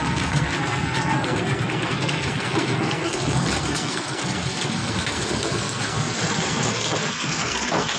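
Steady rain falling on a concrete enclosure, an even hiss with a few sharper drips or taps now and then.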